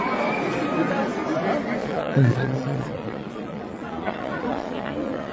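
A concert audience chattering, many voices talking at once. A man's voice briefly stands out from the babble about halfway through.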